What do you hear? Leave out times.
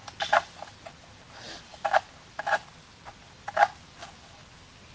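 Broad-bladed kitchen knife chopping through stalks onto a wooden cutting board.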